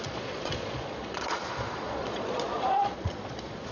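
Badminton play: a sharp racket strike on a shuttlecock about one and a half seconds in, and a brief high squeak, typical of a shoe on the court mat, about three seconds in, over a steady arena hum.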